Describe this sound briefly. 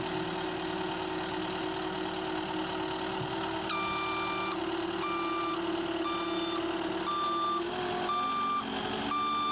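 Caterpillar 259D compact track loader's diesel engine running.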